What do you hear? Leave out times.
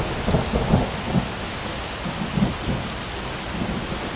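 Heavy rain falling steadily with thunder.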